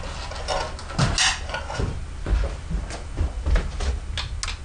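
Footsteps and small knocks on a floor, the loudest about a second in, then a sharp click of a wall light switch being flipped about four and a half seconds in.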